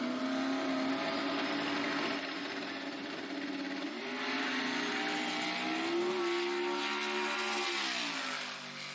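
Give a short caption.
Twin-turbo V8 of a 2500 hp Chevy Nova drag car revving.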